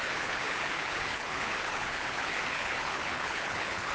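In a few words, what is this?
audience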